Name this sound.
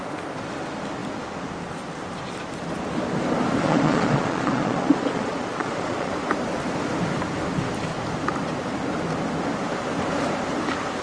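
sea waves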